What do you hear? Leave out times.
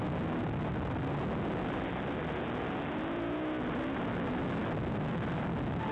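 Supermoto race motorcycle's engine at racing speed, its pitch climbing and falling again and again as the rider accelerates through the gears and backs off for corners, heard from a helmet camera. Loud throughout.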